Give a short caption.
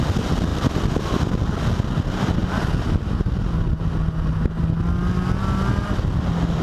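Car engine pulling at fairly steady revs, with wind rushing over an exterior-mounted camera's microphone.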